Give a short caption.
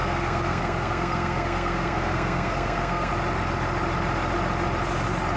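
Engine of a 1999 Ford F-Series mechanics truck running steadily to power the National N80 hydraulic crane while the boom is moved.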